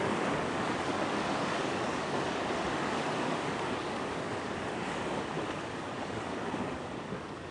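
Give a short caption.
Ocean surf washing and breaking against the jetty's rocks.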